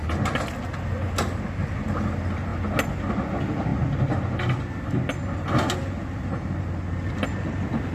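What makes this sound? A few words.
excavator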